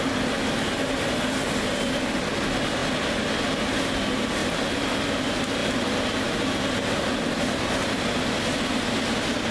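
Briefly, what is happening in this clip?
Steady noise of a taxiing Emirates wide-body airliner's jet engines close by, heard through window glass, holding an even level with no rise or fall.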